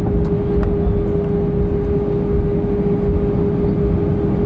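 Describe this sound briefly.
Steady cabin noise inside an Airbus A320-232 taxiing on its IAE V2500 engines at idle: a constant low rumble with one steady hum held over it.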